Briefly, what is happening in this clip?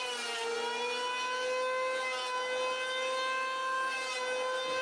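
Corded electric circular saw running at speed and cutting a notch in a small wooden block, its whine dipping in pitch briefly several times as the blade bites into the wood.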